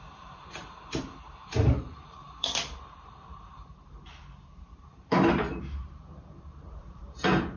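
Kitchen clatter: about six separate knocks and clunks, the two loudest in the second half.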